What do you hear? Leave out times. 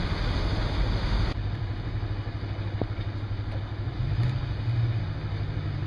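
Steady hiss of heavy rain and running water over a low rumble of city traffic on a waterlogged street.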